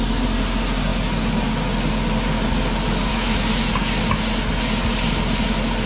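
Onions, ginger and garlic frying in hot oil in a pan, sizzling steadily, over a steady low hum.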